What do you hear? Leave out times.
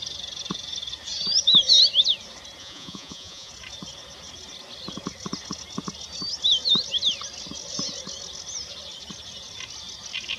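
Songbirds singing, a chorus of high, quick chirping and warbling phrases over a faint steady hiss.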